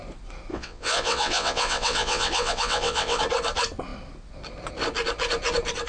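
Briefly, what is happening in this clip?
A small metal plate rubbed back and forth on a sheet of sandpaper to smooth its edges.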